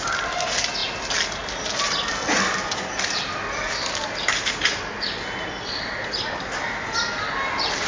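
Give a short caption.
Birds calling, among them crows cawing a few times, over scattered short clicks.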